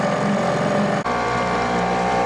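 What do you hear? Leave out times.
Yamabisi 2.6 hp two-stroke outboard motor running steadily under way at a constant throttle, with the wash of water along the boat.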